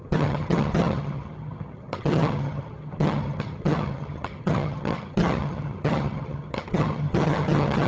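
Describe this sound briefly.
Aerial fireworks bursting in the sky.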